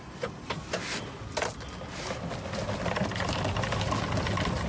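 A few separate knocks, then a rapid mechanical rattling with a low hum that grows steadily louder from about halfway through.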